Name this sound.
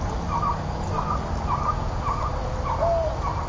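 bird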